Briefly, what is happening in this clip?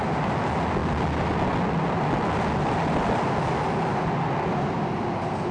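Steady running noise heard from inside a Singapore MRT train car moving between stations.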